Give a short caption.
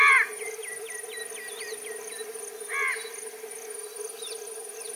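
Insects trilling steadily in a high, pulsing buzz over a steady hum.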